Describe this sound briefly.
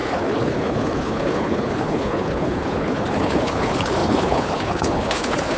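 Steady rushing of a fast-flowing river.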